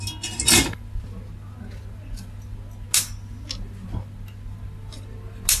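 Hand tools being handled on a workbench: three sharp clicks about two and a half seconds apart, the last two the loudest, over a faint steady hum.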